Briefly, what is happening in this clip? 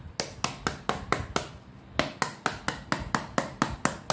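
Green papaya being cut and shredded by hand with a blade.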